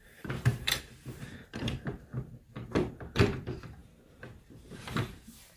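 Irregular knocks and thuds on wooden furniture, like doors or drawers of a wooden cabinet being handled, strongest about a second in and again around the middle.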